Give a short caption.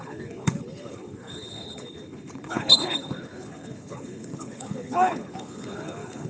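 Volleyball rally over steady crowd chatter: a few sharp hits of the ball.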